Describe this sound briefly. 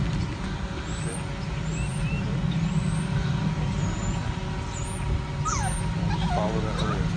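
Outdoor ambience.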